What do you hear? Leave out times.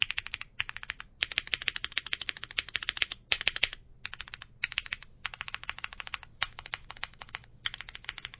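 Typing on a custom mechanical keyboard: an Owlab Jelly Evolv with lubed Gateron Oil King linear switches, a polycarbonate plate in a leaf-spring gasket mount, case, plate and IXPE foam, and GMK keycaps.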